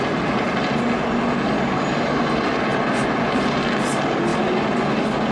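A pack of NASCAR stock cars racing at speed, their V8 engines blending into one steady drone.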